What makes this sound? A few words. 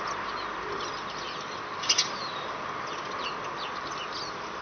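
bird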